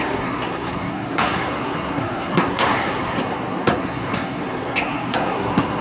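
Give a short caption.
Badminton rally.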